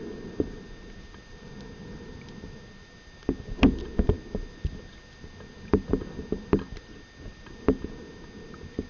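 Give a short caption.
Underwater ambience recorded on a coral reef.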